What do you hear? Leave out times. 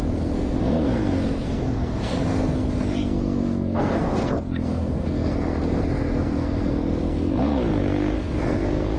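Suzuki DR-Z400 supermoto's single-cylinder four-stroke engine pulling away and riding along a road. The revs climb and drop back again and again as it shifts up through the gears.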